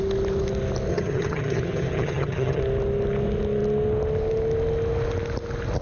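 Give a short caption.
Sport motorcycle engine running at a steady highway cruise.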